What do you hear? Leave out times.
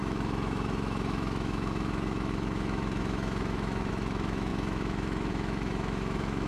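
Gas snowblower engine running steadily under load as the machine clears snow and throws it out of the chute.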